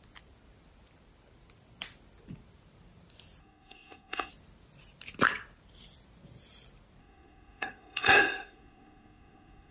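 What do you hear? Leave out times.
Glossy slime squeezed and stretched by hand, crackling and popping in a burst of sharp sticky clicks that trail off. Later come scattered sharp clicks and a soft thump from small plastic toys and containers being handled.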